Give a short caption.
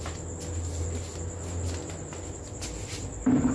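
Crickets chirping in a steady, high, pulsing trill.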